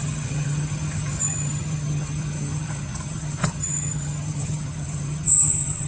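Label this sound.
engine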